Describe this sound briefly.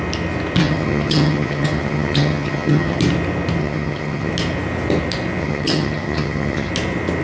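Small hand dough roller worked back and forth over soft bread dough on a vinyl tablecloth, its roller and handle giving irregular light clicks and ticks.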